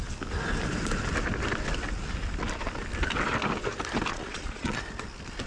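Canyon Spectral 29 full-suspension mountain bike ridden fast over a dirt trail: the tyres roll with a steady rushing noise, and frequent short clicks and rattles come from the bike over the bumps. Wind rumbles on the chest-mounted microphone underneath.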